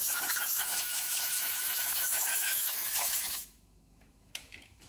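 Air blower blowing the amplifier's circuit board clean of metal filings and wire scraps, a loud steady hiss that cuts off suddenly about three and a half seconds in.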